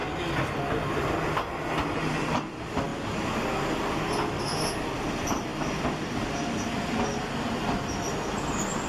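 Two-car Kominato Railway KiHa 200 diesel railcar pulling into the station past the platform. The diesel engine runs under a steady rumble, the wheels click over rail joints, and from about halfway through high thin squeals come from the wheels as the train slows.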